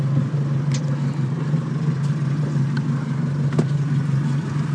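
Boat engine idling with a steady low hum, and two faint clicks over it.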